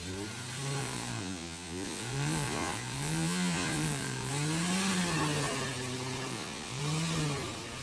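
Daihatsu Gran Max pickup's engine revving up and down in repeated surges, about every second and a half, as the loaded truck labours up a steep muddy slope.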